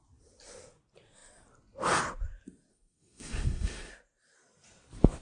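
A woman's heavy breathing from exertion: three sharp, noisy exhales about a second and a half apart, with one sharp tap near the end.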